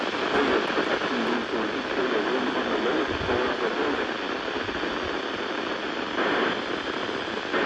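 Weather radio's speaker hissing with static from a weak NOAA weather broadcast, a faint voice now and then under the noise. The hiss swells briefly a few times in the second half, then cuts off suddenly just before the end.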